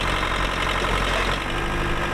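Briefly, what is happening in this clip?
Diesel engine of a 1975 Case 580B loader backhoe running steadily at low speed.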